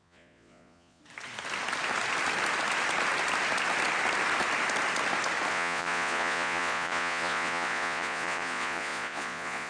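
Audience applauding, starting about a second in as a loud, dense clatter of many hands that holds steady, then cuts off abruptly at the end.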